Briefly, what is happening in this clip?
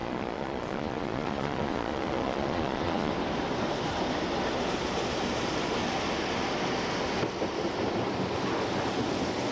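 Steam-hauled passenger train running in and past, a continuous loud rumbling rush with no clear beat.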